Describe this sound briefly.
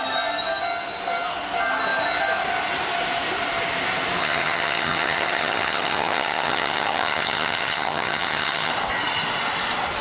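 Keihan electric train passing close by.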